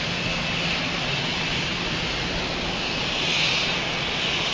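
AMX attack jet's Rolls-Royce Spey turbofan running at taxi power: a steady jet whine and hiss with a low hum under it, swelling slightly a few seconds in.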